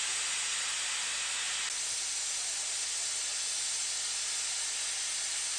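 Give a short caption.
Steady loud hiss of steam and water blasting from a miniature live-steam locomotive standing over the ash pit, its boiler being blown down.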